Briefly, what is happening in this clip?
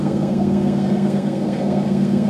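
Boat's Oldsmobile 455 Rocket V8 running steadily, with a deep, even engine note that holds its pitch.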